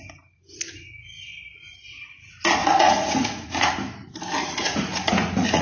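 Metal spoon clattering and scraping in a pressure cooker pot, in two spells: a short one at the start, then a longer, louder one after a lull of about two seconds. One sharp click falls in the lull.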